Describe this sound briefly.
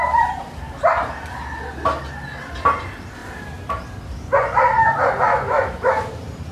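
Animal calls.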